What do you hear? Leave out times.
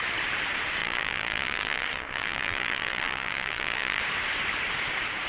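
Steady radio static hiss on an open air-to-ground voice channel of 1962 Mercury spacecraft radio, with no one transmitting.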